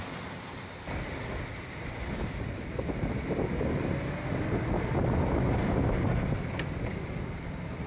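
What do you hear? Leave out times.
A 1939 Cadillac V16's flathead V16 engine and tyres as the car drives on the road.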